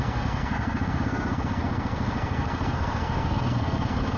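Hero Xpulse 200's single-cylinder engine running steadily at low speed in slow city traffic, heard from the rider's seat. A brief high-pitched beep, like a horn from other traffic, sounds near the end.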